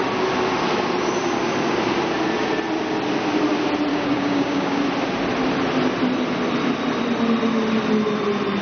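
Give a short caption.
Santiago Metro NS93 rubber-tyred subway train arriving at a platform and braking to a stop, its cars rumbling past.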